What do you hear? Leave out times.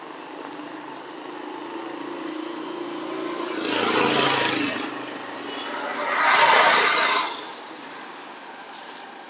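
Street traffic.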